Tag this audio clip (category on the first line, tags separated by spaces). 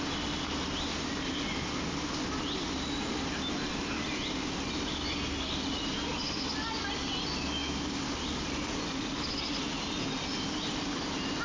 Soundscapes > Nature
data-to-sound alice-holt-forest phenological-recording weather-data field-recording raspberry-pi nature